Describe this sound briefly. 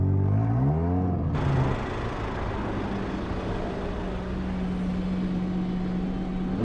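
Supercar engines revving and accelerating, loud.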